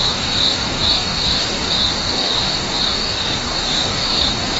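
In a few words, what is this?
insect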